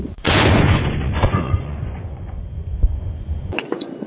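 A .30-06 Mauser bolt-action rifle fired once about half a second in, the report trailing off in a long echo. A second sharp crack follows about a second later.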